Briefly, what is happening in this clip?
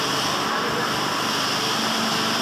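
Steady machine noise.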